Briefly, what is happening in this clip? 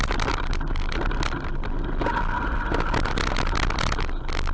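Loud wind rumble on the microphone of a handlebar-mounted action camera, with frequent knocks and rattles as the bike jolts over a rough dirt trail.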